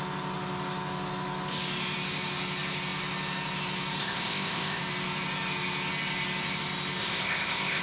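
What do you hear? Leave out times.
1953 Detroit Diesel 3-71 two-stroke three-cylinder diesel running steadily, driving the sawmill.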